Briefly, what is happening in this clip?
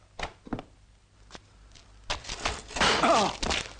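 Scattered footsteps and knocks.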